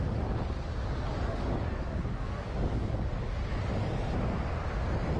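Wind blowing on the microphone, a steady low rumble, over the wash of surf breaking on the beach.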